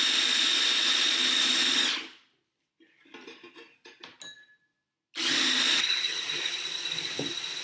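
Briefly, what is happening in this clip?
Corded electric stick blender with a wire whisk attachment whisking milk and Angel Delight powder in a bowl.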